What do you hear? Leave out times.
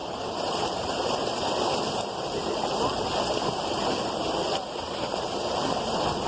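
Steady rushing noise of water, even and unbroken, with no separate splashes or knocks standing out.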